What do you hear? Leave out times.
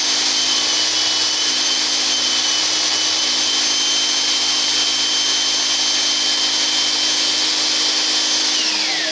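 Belt sander running steadily with a vacuum pulling on its dust hose, a high whine over the hum, as small wooden handles are sanded on the belt; a lower note comes and goes.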